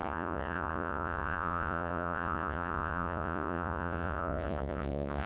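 Seawater rushing and churning over a surfing POV camera held at the waterline, a steady muffled rush with the camera partly under the surface. Near the end come sharp crackling splashes as the wave washes over the camera and it goes under.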